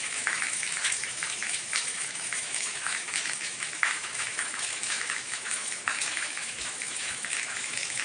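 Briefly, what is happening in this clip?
Steady rain hissing and pattering on paved ground and rooftops, with many small drop ticks close by.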